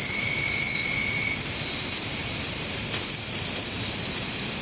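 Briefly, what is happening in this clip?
Evening insect chorus.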